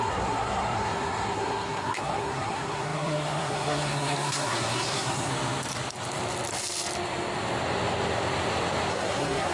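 Easy-open ring-pull lid of a cake can being opened: a sharp click as the tab is lifted about one and a half seconds in, a few light ticks, then a short scraping tear as the metal lid peels back about five and a half seconds in, over a steady low background rumble.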